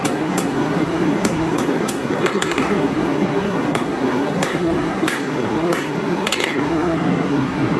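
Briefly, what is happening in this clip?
Hand hammer striking a small red-hot steel piece held in tongs on an anvil, in several quick runs of light blows with short pauses between them, over a steady background hum and hiss.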